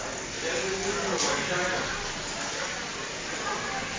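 Indistinct voices of people talking in a large hall, no words made out, with a brief high-pitched tick about one and a half seconds in.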